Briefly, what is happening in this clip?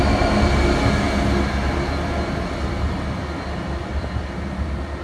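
Freightliner Class 66 diesel locomotive running as it hauls a freight train through the station, its two-stroke V12 engine throbbing steadily.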